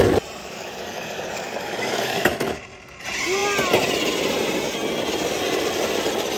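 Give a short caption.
Small electric drive motors and plastic gearbox of a toy 1/10-scale RC truck whining as it drives over snow, grass and wet pavement. The whine swells and fades as it speeds up and turns, and breaks off abruptly several times.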